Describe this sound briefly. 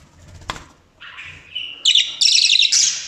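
Young budgerigars chirping and chattering in fast, high bouts.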